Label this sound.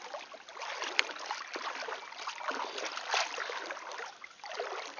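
water splashing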